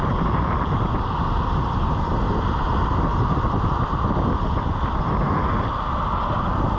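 Longboard wheels rolling fast down an asphalt path, a steady rolling noise, with wind buffeting the microphone.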